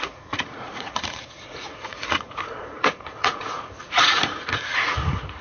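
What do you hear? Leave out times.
Handling of a plastic Blu-ray case and its paper insert: soft rustling and scraping.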